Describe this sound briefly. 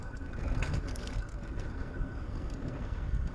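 Mountain bike riding along a dirt forest trail: tyres rumbling and crunching over the dirt while the bike rattles and knocks over bumps.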